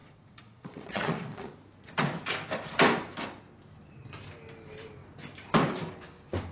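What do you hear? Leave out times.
Long-handled garden tools (shovels, a snow shovel and rakes) knocking and clattering as they are set one after another onto wooden wall brackets: a long run of irregular knocks and clicks.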